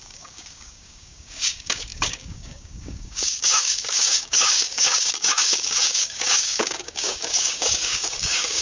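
Boondi batter frying in hot oil. A quieter stretch with scattered clicks gives way, about three and a half seconds in, to a loud sizzle with many sharp taps of the perforated ladle as the batter is knocked through into the oil.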